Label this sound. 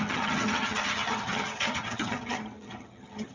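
metal can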